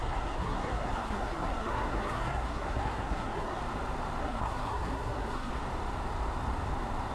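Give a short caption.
Steady road and engine noise of a car being driven through city traffic, with a constant low rumble and tyre hiss.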